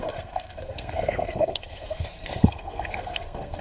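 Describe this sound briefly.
Scuba regulator exhaust bubbles heard underwater.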